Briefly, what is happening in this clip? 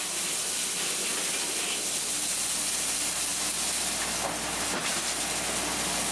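Circular sawmill running without cutting.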